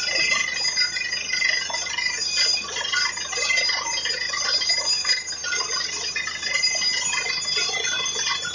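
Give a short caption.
Truck-mounted borewell drilling rig running steadily, with a steady high whine over a low hum and scattered metallic clinks as the drill rod turns in the hole. Water and cuttings are being flushed up out of the bore around the rod.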